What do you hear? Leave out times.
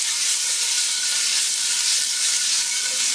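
Cubed beef steak sizzling in hot olive oil in a frying pan: a steady hiss.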